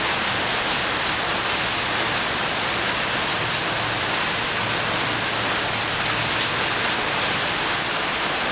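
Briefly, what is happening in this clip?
Steady rain falling.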